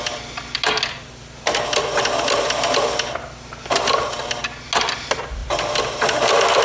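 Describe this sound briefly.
Pfaff electric sewing machine sewing a straight stitch through felt, running in short bursts with pauses as the fabric is guided.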